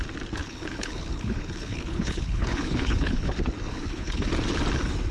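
Mountain bike rolling fast over rock and dirt trail: the tyres rumble and the bike rattles with scattered small knocks as it bounces over the rocks, with wind buffeting the camera microphone.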